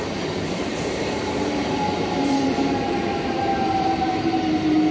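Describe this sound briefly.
ICF MEDHA three-phase electric multiple unit local train approaching and running past close by.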